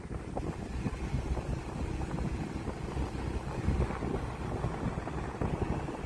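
Wind buffeting the microphone over the low rumble of a moving vehicle, uneven and gusty.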